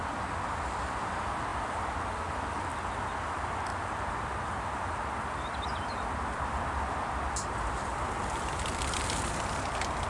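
Steady rush of motorway traffic, an even wash of tyre and engine noise, with a few light clicks near the end.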